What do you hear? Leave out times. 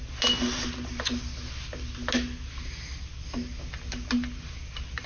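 Power drill spinning in the long bolts of a 12-valve Cummins injection pump bracket, snugging them rather than torquing them.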